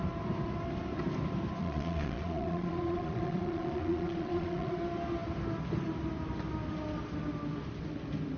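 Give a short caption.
Škoda 14Tr08/6 trolleybus under way, heard from the front of the passenger area: a steady multi-tone electric whine from its traction motor and drive equipment over road and body rumble.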